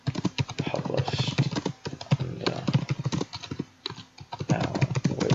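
Computer keyboard typing: quick runs of keystrokes with brief pauses about two and four seconds in.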